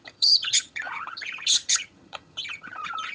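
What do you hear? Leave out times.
Outdoor birds calling.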